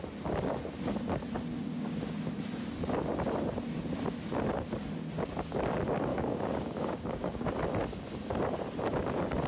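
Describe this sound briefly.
Twin Suzuki outboard motors running at cruising speed on an aluminum catamaran: a steady drone, with water rushing past the hull and wind buffeting the microphone.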